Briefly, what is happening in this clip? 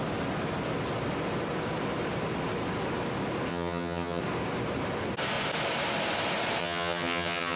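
Potato harvester running close up: a loud, steady machine noise of its drive and the conveyors and elevator carrying potatoes.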